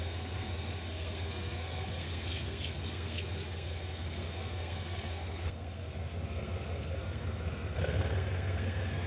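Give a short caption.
Davenport diesel-electric shunting locomotive's engine running at idle.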